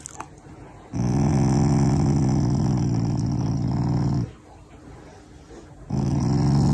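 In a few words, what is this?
dog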